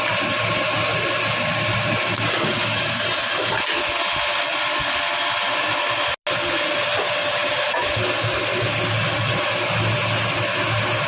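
Steady whirring machine noise, with a brief drop to silence about six seconds in.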